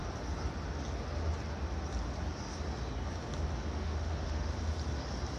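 Steady low rumble of open-air ambience picked up by a moving handheld microphone, with a faint background murmur of people.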